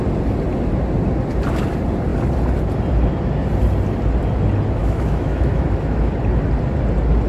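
Steady rushing of flowing river water, with a few faint clicks.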